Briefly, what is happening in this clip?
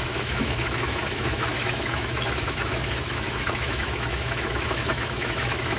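Chicken karaage pieces deep-frying in a pan of hot oil: a steady sizzle and bubble with scattered small crackles.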